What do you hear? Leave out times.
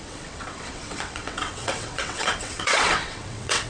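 A small cardboard box being opened and its insert pulled out by hand: scattered clicks, taps and rustles of cardboard and paper packaging.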